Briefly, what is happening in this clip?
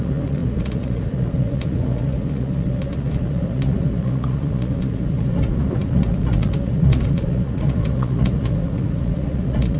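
Steady low rumble and hum inside a moving passenger train carriage, with scattered faint clicks.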